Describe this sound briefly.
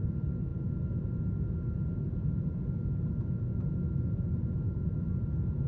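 Steady cabin roar of a Boeing 777-200ER in flight, heard from a window seat over the wing: engine and airflow noise, deep and even, with a faint steady whine above it.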